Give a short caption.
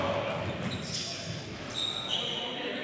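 Basketball bouncing on a hardwood gym floor during a game, with many short sharp bounces, mixed with players' voices and the echo of a large gym hall.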